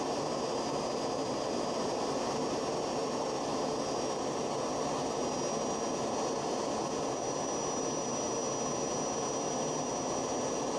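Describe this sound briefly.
3D-printed model jet engine running steadily.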